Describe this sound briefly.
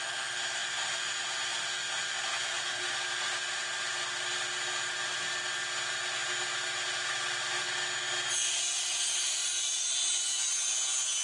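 Small hobby table saw running steadily.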